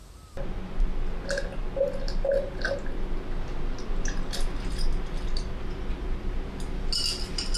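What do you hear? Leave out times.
Ice cubes clicking against a glass of iced coffee as it is drunk.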